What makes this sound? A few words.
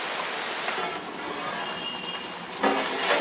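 pot lid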